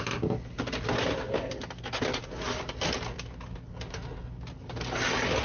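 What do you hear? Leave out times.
Irregular plastic clicks, knocks and rattles from the casing of a Canon Pixma MG5220 inkjet printer as its side panel is unclipped and pulled off the frame.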